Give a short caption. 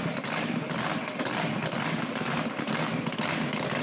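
Hot rod engine on open exhaust running hard and being revved.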